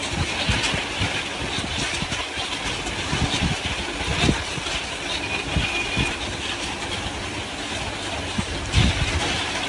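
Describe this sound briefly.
Crochet handling noise: irregular soft bumps and a few light ticks as hands work a metal hook and yarn against a table, over a steady low background rumble.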